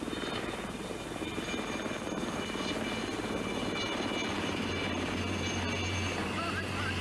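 Bell 47-type light helicopter flying overhead: a fast, steady rotor-and-engine chop with a thin high whine over it, growing louder past the middle.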